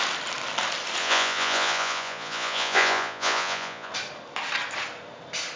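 Clear plastic bag of small fittings crinkling as it is handled, then several sharp taps and clicks as it is laid on the black steel box.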